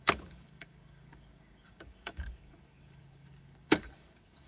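Hard plastic clicks and snaps of a boat's dash-mounted compass being pried out of its console. There are two loud sharp snaps about three and a half seconds apart, with a few smaller taps between them.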